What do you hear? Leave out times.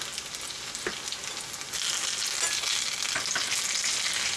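Breaded cheese-potato croquettes shallow-frying in oil in a nonstick pan, sizzling, with scattered light clicks of a wooden spatula rolling them over.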